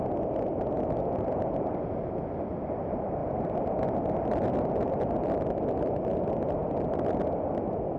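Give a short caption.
Moving motorcycle heard from a camera beside the rider's helmet: loud, steady wind rush over the microphone with road and engine noise underneath.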